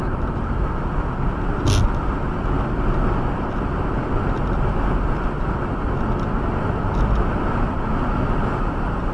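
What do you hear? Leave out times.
Steady road and engine noise inside a car cruising at about 80–85 km/h.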